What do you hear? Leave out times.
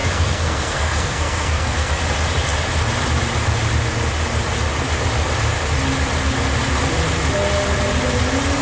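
Engine of a sand-pumping boat running steadily, a low continuous drone.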